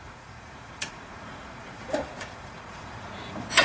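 New brake pad being worked into a front brake caliper bracket: a few light metal clicks, with a louder, briefly ringing click near the end as the pad's steel backing plate knocks against the bracket.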